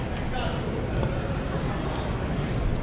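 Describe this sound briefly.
A cardboard trading-card box being opened and handled, with a few light clicks and scuffs, over steady room noise and faint voices in the background.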